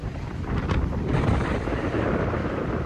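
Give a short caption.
Strong wind buffeting the microphone.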